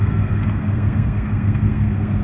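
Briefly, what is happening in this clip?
A car driving slowly along a street.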